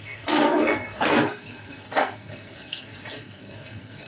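Steel cookware clanking on a gas stove: two loud metal clanks a little under a second apart about half a second in, then a few lighter knocks.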